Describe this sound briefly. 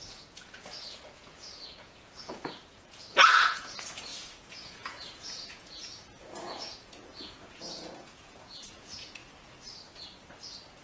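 Puppies yapping and barking in short, sharp bursts while play-fighting.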